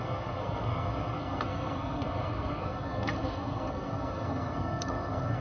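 Steady, even background noise, with three light clicks of plastic terminal blocks and parts being handled.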